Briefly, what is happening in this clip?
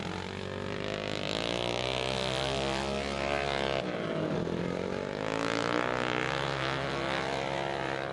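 Dirt-track racing motorcycle engine revving hard, its pitch repeatedly swelling and falling as the bike slides through the turns and opens up on the straights.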